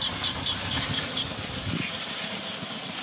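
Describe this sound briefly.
Wet squelching and scraping of hands working chopped chili marinade into a raw whole chicken in an aluminium basin, with short clicks of the bird and hands against the metal, over a steady low rumble.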